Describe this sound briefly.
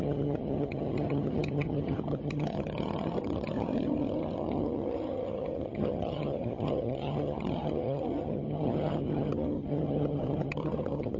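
Honda CR500's 491cc single-cylinder two-stroke engine running hard on a motocross track, its pitch rising and falling over and over as the throttle opens and closes through corners and straights.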